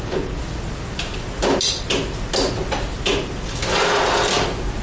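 Metal parts being handled on a steel rack frame: a few short clicks and knocks, the loudest about one and a half seconds in, then a half-second scrape near the end.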